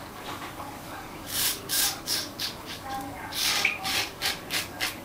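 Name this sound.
safety razor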